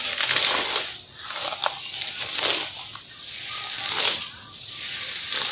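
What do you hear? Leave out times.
Grass being pulled up by hand.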